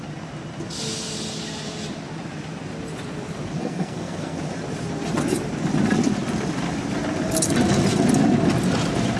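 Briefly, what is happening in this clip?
Articulated electric tram running past on its rails, a rumble that fades in and grows louder.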